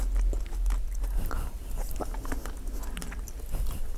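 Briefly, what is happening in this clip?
A person chewing and eating spoonfuls of soft mapo tofu, picked up close by a clip-on microphone: a steady run of small mouth clicks and chewing noises.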